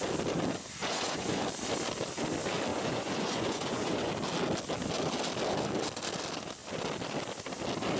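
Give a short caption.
Strong gusting wind buffeting the microphone over the rush of storm waves breaking on a harbour breakwater and water cascading down its wall, the noise dipping briefly a few times.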